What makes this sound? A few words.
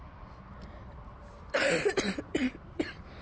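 cough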